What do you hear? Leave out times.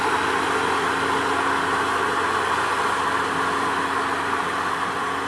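Diesel engines of a Challenger rubber-tracked tractor and a John Deere combine harvester running steadily as the tractor tows the combine, stuck in mud, across the field.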